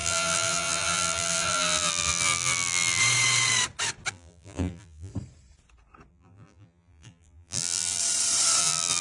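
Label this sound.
cordless screwdriver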